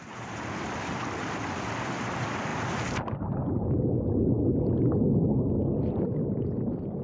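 Turbulent river current recorded by a camera riding in it: a loud, bright rush of whitewater that is cut off sharply about three seconds in as the camera goes under. What remains is the muffled, low churning of water heard underwater.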